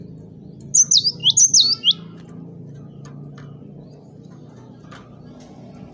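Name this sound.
tit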